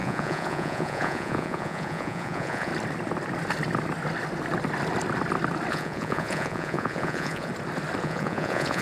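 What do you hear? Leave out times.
Floodwater sloshing and splashing steadily as someone wades through a flooded street, a continuous irregular churning of water.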